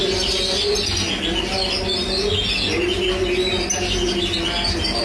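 Caged European goldfinch singing softly: a thin run of high twittering notes, over a faint low wavering tone. A single short tick about three and a half seconds in.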